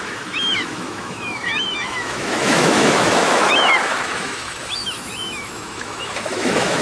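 Sea waves washing in, with two slow surges about four seconds apart, and short chirping bird calls over them.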